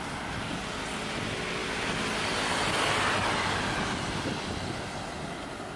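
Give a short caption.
Twin-engine jet airliner at takeoff thrust, rolling and lifting off.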